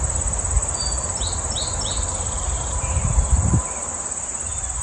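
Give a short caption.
Steady high-pitched insect chorus, crickets or similar, running without a break.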